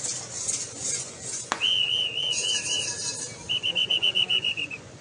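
A pea whistle blown in two trills: after a sharp click, a wavering trill about two seconds in, then a quick run of about a dozen short blasts a little later. A steady high hiss sits under the first trill.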